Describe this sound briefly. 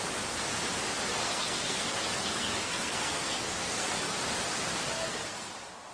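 A tall plunge waterfall falling into its pool.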